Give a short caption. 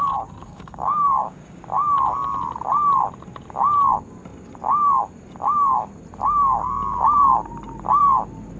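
Zebra dove (perkutut) cooing: short, ringing, arched notes.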